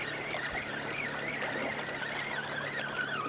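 Fishing reel being cranked to bring in a small hooked fish: a faint whirring whine that wavers in pitch with the turns and steadies near the end.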